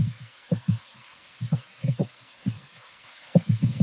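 About a dozen soft, irregular low knocks in small clusters, from a computer mouse and desk being handled, heard over a video-call microphone.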